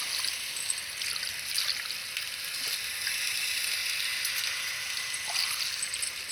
hydrophone recording on Burgaz ada, Istanbul
trying a self made hydrophone on a visit to Burgaz Island
Gezinti Yolu Cd, Burgazada, Turkey, 22 February 2010